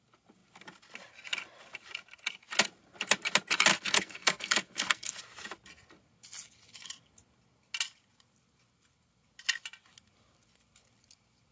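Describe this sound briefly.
Small plastic parts of a toy side-loading garbage truck and its bins clicking and rattling as they are handled, in bursts of rapid clicks.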